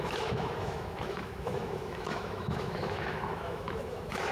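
Badminton rally: a series of sharp racket strikes on a shuttlecock, a second or two apart, the loudest near the start, in the middle and near the end.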